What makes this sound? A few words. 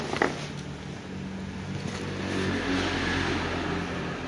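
plastic bag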